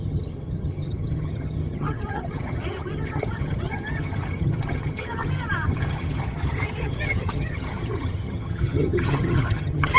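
Wind rumbling steadily on the microphone, with faint distant voices talking now and then.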